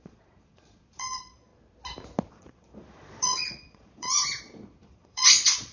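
Small rubber squeaky ball squeezed in a miniature dachshund puppy's jaws, giving five short squeaks at irregular gaps, the last the loudest, with one sharp click between the second and third.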